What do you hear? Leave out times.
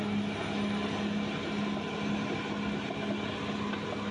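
Caterpillar D6R XL crawler bulldozer's diesel engine running steadily under load as the machine works and tracks along a dirt road.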